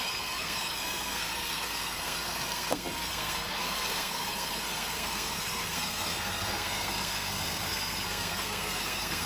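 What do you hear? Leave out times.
Large sawmill bandsaw running steadily as its blade rips lengthwise through a five-metre keruing log.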